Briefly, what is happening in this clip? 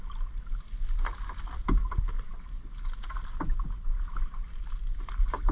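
Wet fishing net being hauled by hand over the side of a small outrigger boat: water splashes and drips off the mesh.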